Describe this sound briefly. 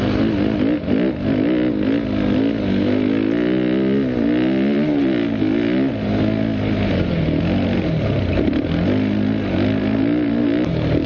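Yamaha Warrior 350 ATV's single-cylinder four-stroke engine running hard under race load, its pitch rising and falling over and over with throttle and gear changes.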